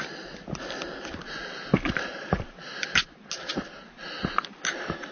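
Footsteps crunching on a dirt and loose-gravel trail at a steady walking pace, with the hiker's breathing heard in long breaths between the steps.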